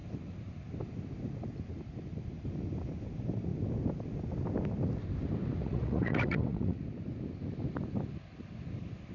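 Wind buffeting the microphone over the wash of small breaking surf, with a brief sharper sound about six seconds in.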